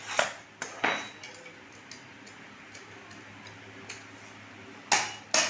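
Sharp metal knocks and clinks of hand tools striking a chainsaw's clutch to loosen it, with the piston locked by a rod. A few single knocks, then the two loudest close together about four and a half seconds in.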